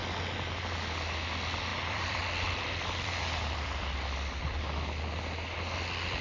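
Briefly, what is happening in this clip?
Boeing 717's two rear-mounted Rolls-Royce BR715 turbofans on final approach.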